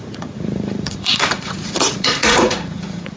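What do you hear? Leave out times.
A long-haired tabby cat purring steadily.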